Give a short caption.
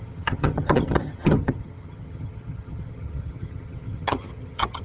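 Hand tools clicking and knocking against the frunk latch assembly and plastic trim of a Tesla Model Y.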